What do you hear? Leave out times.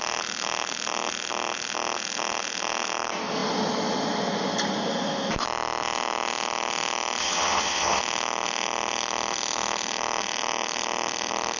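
AC TIG welding arc on aluminum from an HTP Independence 210 AC/DC inverter welder, square wave with pulse, buzzing in a steady pulsing rhythm.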